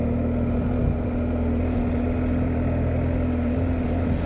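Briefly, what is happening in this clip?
BMW R1250GS Adventure boxer-twin engine running steadily at a light cruise in third gear, under a constant rush of wind and road noise.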